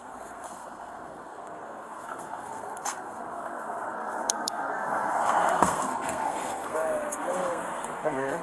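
Body-worn camera audio: a rustling, rubbing noise on the microphone that grows steadily louder, a sharp knock about five and a half seconds in, and short muffled voice sounds near the end.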